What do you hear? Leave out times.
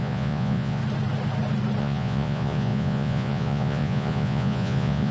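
Engine of an old army cargo truck idling steadily, a low even hum that does not change.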